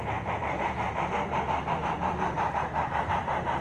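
HO-scale model of Strasburg steam locomotive No. 90, a 2-10-0 Decapod, running with its sound decoder playing quick, even steam chuffs, several a second.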